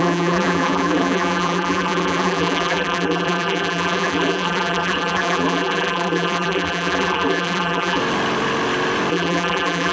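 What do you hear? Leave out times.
Simulated turbo V8 engine sound from a Sense Hobby ESS-One sound unit on an RC buggy.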